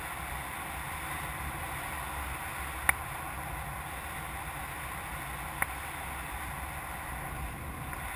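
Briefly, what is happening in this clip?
Airflow buffeting the microphone of a camera on a hang glider in tow flight: a steady low rumble with scattered sharp ticks.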